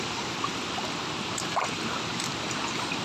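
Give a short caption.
Muddy rainwater runoff flowing over stones down a dirt footpath: a faint, steady rush of shallow water.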